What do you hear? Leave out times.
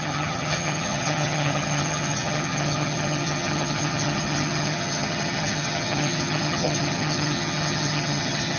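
JCB backhoe loader's diesel engine running under load.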